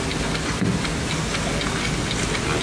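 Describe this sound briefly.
Vintage Schatz mantel clock's mechanical movement ticking steadily, with a few louder sharp clicks.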